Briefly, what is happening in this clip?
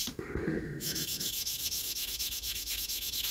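Fine-grit sanding stick rubbed rapidly back and forth over a clear plastic model-car window unit, a quick, even run of short scratchy strokes.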